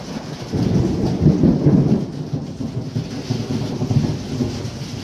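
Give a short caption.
Thunder rumbling over steady rain.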